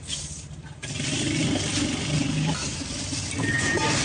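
Busy street ambience: a steady traffic hum with a noisy wash that grows louder about a second in. A short high tone sounds near the end.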